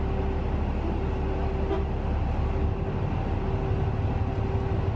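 Airport apron bus engine running, heard from inside the bus: a steady low rumble with a constant hum over it, the rumble shifting slightly about three seconds in.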